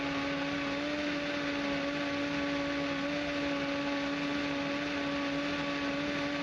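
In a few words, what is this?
blender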